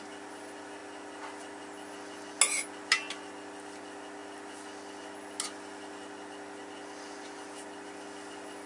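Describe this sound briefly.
A steady motor hum, most likely the brewing rig's mash pump, with a few sharp metallic clicks as a metal stirring tool knocks against the stainless keg mash tun.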